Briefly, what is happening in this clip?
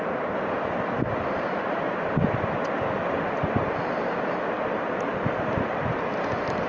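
Steady rushing of water from Raven Cliff Falls, a tall cascading waterfall.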